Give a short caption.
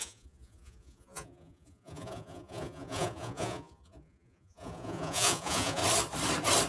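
Hand saw cutting a wooden board clamped in a bench vise, in rapid, even back-and-forth strokes.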